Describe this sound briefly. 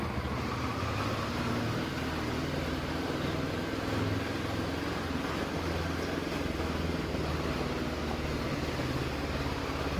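Motorcycle engine running steadily under way, with road and wind noise, heard from the rider's seat inside a rock-cut tunnel.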